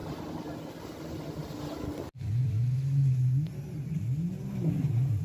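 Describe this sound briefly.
Wind and water noise around a passing speedboat's engine.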